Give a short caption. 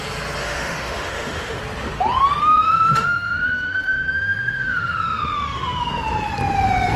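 Ambulance siren.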